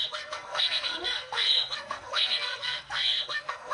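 Battery-powered dancing plush duck toy squawking in a tinny, high voice through its small speaker, the squawks repeating a little more than once a second.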